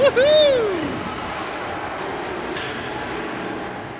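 A shout from a spectator whose pitch rises and then falls, about half a second in, followed by steady background crowd noise in the arena.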